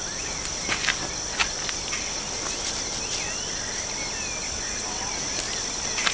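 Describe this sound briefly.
Steady, high-pitched insect chorus, with many short chirping calls and a few sharp clicks over it.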